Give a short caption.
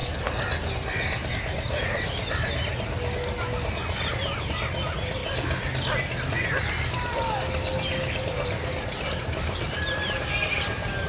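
Steady high-pitched insect chorus with scattered bird calls over farmland.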